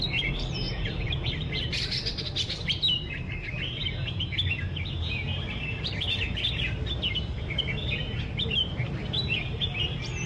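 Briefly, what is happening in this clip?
Two caged red-whiskered bulbuls singing against each other in competition, a dense, unbroken run of rapid, high chirping phrases.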